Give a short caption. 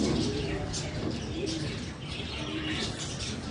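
Birds chirping in short, scattered calls.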